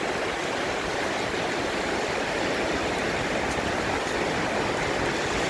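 North Sea surf washing up a flat sandy beach, a steady rushing wash of water, with strong wind buffeting the microphone.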